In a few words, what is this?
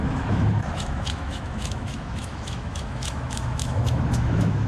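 fish scaling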